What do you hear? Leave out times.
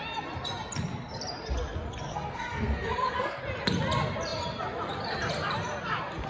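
A basketball dribbled repeatedly on a hardwood gym floor, with players and spectators calling out in the gym throughout.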